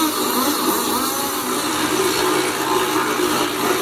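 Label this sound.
voice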